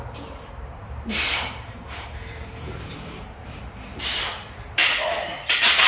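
A man breathing out hard through his mouth with each barbell bench-press rep, a hissing breath about every three seconds. Near the end comes a longer, louder straining exhale as he presses.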